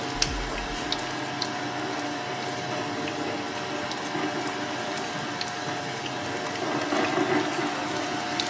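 Twin-shaft shredder running, its steel cutter discs turning and chewing through a slime ball, with a wet, squishing sound over a steady machine hum and scattered small clicks. It gets a little louder near the end.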